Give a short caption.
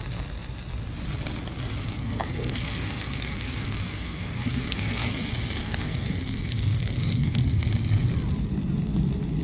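Tomahawk steak sizzling on a grill grate, a steady hiss with a few sharp pops of fat.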